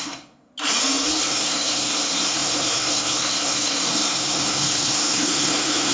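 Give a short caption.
Hoto cordless drill running, boring into the solid plastic front panel of a PC case.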